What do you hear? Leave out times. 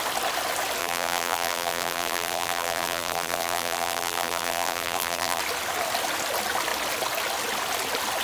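Shallow rocky stream with water rushing and splashing over small cascades between boulders, a steady babbling rush.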